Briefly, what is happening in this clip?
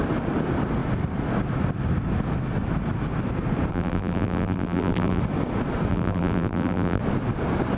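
Yamaha MT-07's parallel-twin engine running on the move, under the rush of wind on the microphone.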